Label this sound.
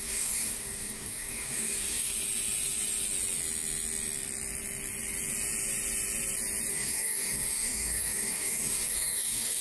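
electric motor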